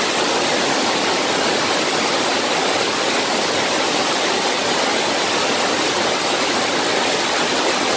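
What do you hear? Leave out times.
Water from a small river waterfall pouring over a smooth rock ledge: a steady, unbroken rush of white water.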